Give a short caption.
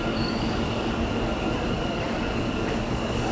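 Kintetsu train moving along the platform.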